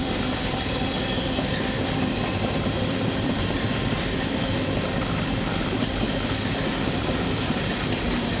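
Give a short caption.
Riding noise of a freight car heard from aboard: the steady rumble and rattle of the wheels on the rails.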